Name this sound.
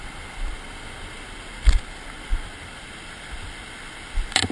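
paddle and footsteps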